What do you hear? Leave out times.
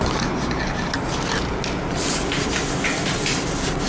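Paper tissue rustling and rubbing in many short strokes as old thermal paste is wiped off the CPU in an open desktop PC, over a steady background hum.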